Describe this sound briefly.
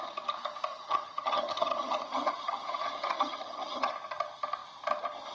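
Coffee machine running.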